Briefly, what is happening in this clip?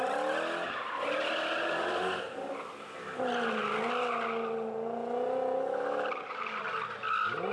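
BMW 530 rally car driven hard, its engine revving up and dropping back again and again as it is thrown around a tight paved course, with tyres squealing through the slides.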